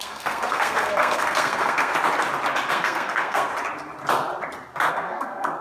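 A group of people applauding: many hand claps in a dense burst that begins just after the start and gradually thins out, ending with a few separate loud claps.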